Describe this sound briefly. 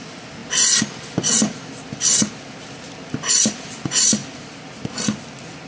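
Plastic scratcher scraping the coating off a scratch-off lottery ticket.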